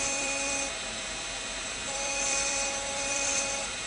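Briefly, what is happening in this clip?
High-speed hand-held engraving drill cutting into an optical crystal perfume bottle.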